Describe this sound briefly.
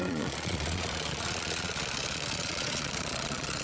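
Cattle mooing.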